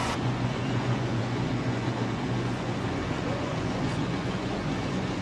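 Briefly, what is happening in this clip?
An engine running steadily at an unchanging low hum, over a haze of outdoor noise.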